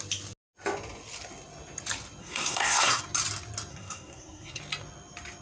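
Steel plates and utensils clattering: a run of clinks and knocks, loudest about two to three seconds in. The sound drops out for a split second near the start.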